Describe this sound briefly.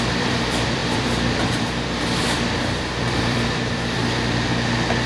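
Steady low machine hum running evenly throughout.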